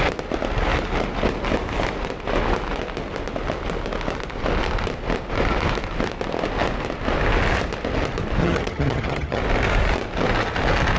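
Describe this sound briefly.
Strings of firecrackers popping in a dense, continuous crackle of rapid sharp bangs that keeps up throughout.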